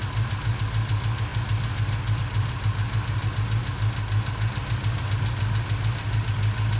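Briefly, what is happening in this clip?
1977 Chevrolet C10's small-block Chevy 350 V8 idling steadily, with a light tapping from the valvetrain that the owner takes for a lifter or rocker arm on one side after a broken rocker arm and a valve lash adjustment.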